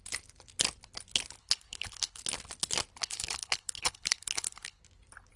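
Rapid, irregular tapping and clicking on a glass perfume bottle and its cap as they are handled, with the cap coming off. It stops a little after four and a half seconds in.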